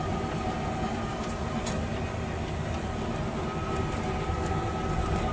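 Safari-ride tram running steadily: a continuous low rumble with a thin, steady whine over it.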